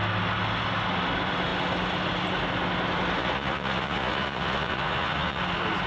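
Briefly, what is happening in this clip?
A crane's engine running steadily under load as it hoists on its chains, a constant low hum over a wash of site noise.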